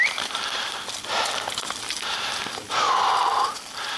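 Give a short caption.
A pointer moving through frosty scrub, faint rustling.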